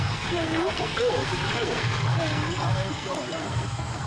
Alnwick Gardens, Alnwick, UK - A canter round the adventure golf course ...
A canter round the adventure golf course ... Alnwick Gardens ... lavalier mics clipped to baseball cap ... background noise ... voices ...